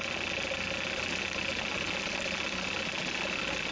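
Scratch-built O gauge live steam engine with an alcohol-fired boiler, running freely on blocks just after coming up to steam: a steady hiss with light scattered ticks as its steam cylinder works and the wheels and rods turn.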